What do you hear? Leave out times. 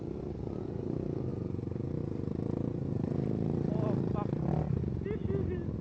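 Motorcycle engines running at low speed as a group rides over a rough, rocky dirt track.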